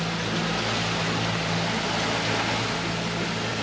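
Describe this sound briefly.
Boat motor running steadily underway, a constant low hum over an even hiss of water and wind.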